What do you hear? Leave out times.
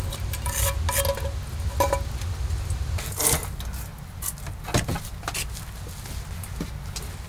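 A knife clicks a few times while slicing mushrooms over a small pan.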